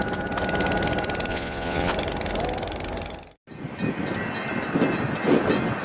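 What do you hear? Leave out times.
Ann Arbor Railroad diesel locomotives running past and moving away. Their engines rumble under a steady high whine, with rapid clicks of the wheels over the rail, and the sound fades as they recede.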